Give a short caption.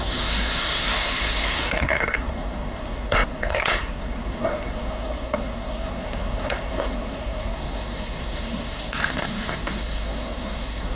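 Carbonated soda poured over ice in a glass mug, fizzing with a high hiss.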